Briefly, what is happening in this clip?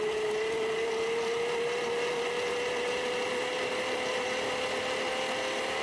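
A 250 W 24 V brushed DC electric motor whining as it spins its friction roller.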